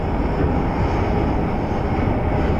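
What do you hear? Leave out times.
Osaka Metro 400 series subway train running at speed, heard from inside the passenger car: a steady, loud rumble of wheels on the rails and running gear that does not rise or fall.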